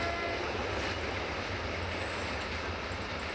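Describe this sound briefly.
Freight train wagons rolling past close by: a steady, loud rumble and rattle of wheels on the rails.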